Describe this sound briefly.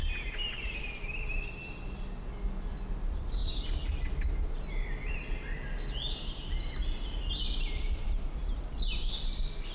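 Several songbirds singing, with overlapping phrases, trills and short glides throughout, over a constant low rumble.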